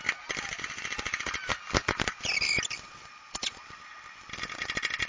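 Ratchet wrench clicking rapidly in two runs, at the start and again near the end, as the caliper bracket's bolts are run in against the rear axle, with a few sharper metal clacks in between.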